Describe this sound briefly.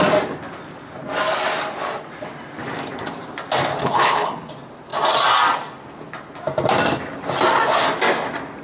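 About six bursts of knocking and clattering as a coffee lift cyclone is handled and set onto its mounting plate.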